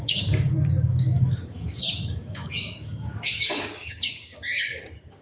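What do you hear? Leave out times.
Birds calling over and over in short, sharp chirps and squawks, many of them falling in pitch.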